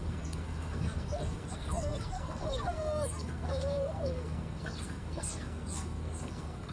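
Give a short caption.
A family of smooth-coated otters chirping and squeaking as they swim together.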